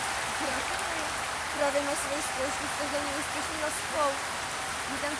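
A voice drawing out 'pomalu' (slowly) again and again, over a steady hiss.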